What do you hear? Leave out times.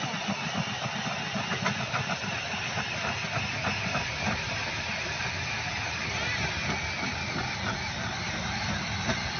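DeWalt cordless drill spinning a spiral ice auger down through ice: a steady motor whir under the dense crackle and scrape of the auger blades cutting and throwing out ice chips.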